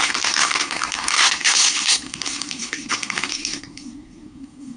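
A small plastic STIKEEZ toy packet crinkling loudly and being torn open in the hands for about four seconds, then only a few faint crinkles near the end.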